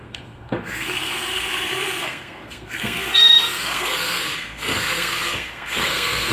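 HX750 toy quadcopter's small propellers whirring as it lifts off and flies, the whir rising and falling in three surges. A short high beep sounds about three seconds in.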